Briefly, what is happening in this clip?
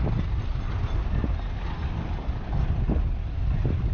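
Wind buffeting the microphone as a steady low rumble, with a few light footsteps on gravel.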